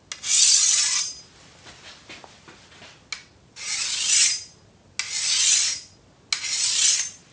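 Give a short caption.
DMT diamond sharpening stone scraped along the edge of a carbon steel machete.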